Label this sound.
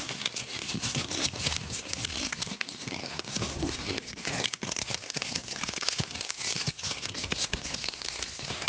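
banknotes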